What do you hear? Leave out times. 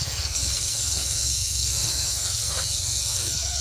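Outdoor rural ambience: a steady high-pitched hiss with a low rumble beneath it and a few faint short calls, changing abruptly a few times.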